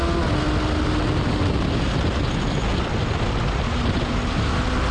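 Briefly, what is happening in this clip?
Racing car engine running hard under load.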